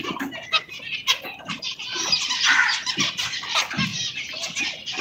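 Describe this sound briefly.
A flock of zebra finches chirping and calling together, a busy chatter of short high calls.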